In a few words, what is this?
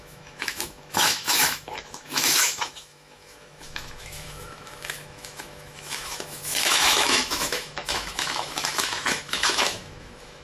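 sticker wrapper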